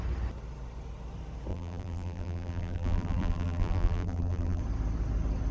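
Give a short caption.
Pickup truck engine running with a steady low rumble.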